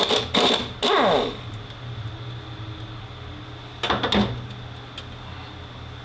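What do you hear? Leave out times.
A handheld air tool running in short bursts as it spins out valve-body bolts.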